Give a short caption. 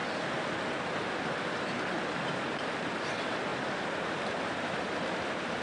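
Steady rushing of a nearby creek, with a couple of light utensil clicks from cooking at the camp stove.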